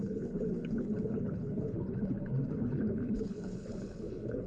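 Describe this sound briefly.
Underwater sound picked up by a camera's microphone: a muffled, churning water rumble.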